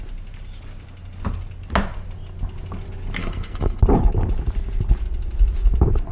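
Rocky Mountain Flatline Pro downhill mountain bike being wheeled and handled: a string of knocks and rattles from the bike, the loudest about three and a half seconds in and again near the end.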